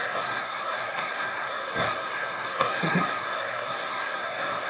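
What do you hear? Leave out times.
A steady mechanical hum, with a few faint knocks and clinks as kitchen utensils and containers are moved on the shelves.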